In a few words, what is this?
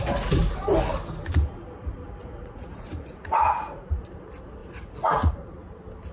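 dog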